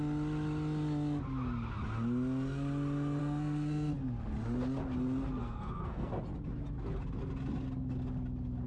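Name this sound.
car engine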